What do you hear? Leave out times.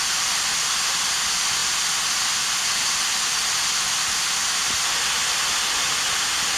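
Water rushing steadily over a small cascade into a pond.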